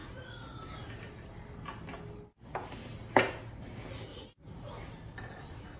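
Light handling clicks and knocks of parts and wires being fitted into an electric scooter's aluminium deck, with one sharper knock about three seconds in. A faint steady hum lies under it, and the sound cuts out briefly twice.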